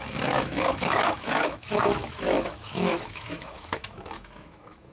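A Beyblade spinning top whirring and scraping on a plastic stadium bowl just after launch, the sound swelling and fading about twice a second as it swings around. After about three seconds it settles and goes quieter, with a single sharp click near four seconds.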